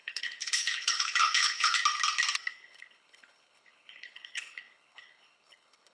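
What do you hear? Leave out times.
Clinking in a glass mug as iced coffee is stirred.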